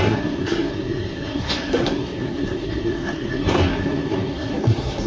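Cream jar hot-filling and capping machine running with its conveyor: a steady mechanical hum broken by irregular knocks and clicks as plastic jars and caps are handled and the machine cycles.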